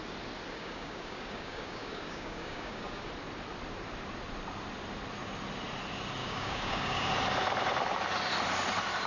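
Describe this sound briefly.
Train passing on the line.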